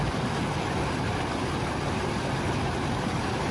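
Fast river current rushing and churning around a rock in a steady, even hiss.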